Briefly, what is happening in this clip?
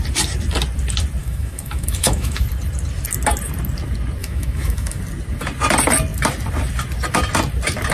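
Scattered light taps and clicks at an irregular pace over a low steady rumble.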